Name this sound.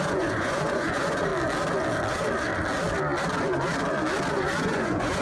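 engine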